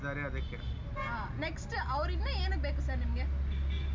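Speech over a steady low rumble of road traffic that sets in about half a second in.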